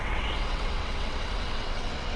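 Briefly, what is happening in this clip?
The fire pumper's Cummins ISC inline-six diesel engine idling steadily.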